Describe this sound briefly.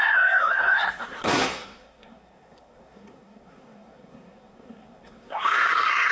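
Boys' voices yelling in mock caveman war cries.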